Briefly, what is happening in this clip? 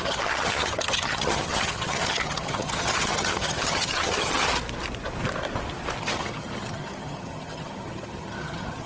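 Plastic-wrapped packs of toilet paper being handled and moved, the wrapping crinkling and rustling in irregular bursts, with a few sharp knocks.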